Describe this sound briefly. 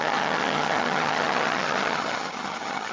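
Freight train of covered hopper wagons rolling past close by: a steady noise of wheels running on the rails.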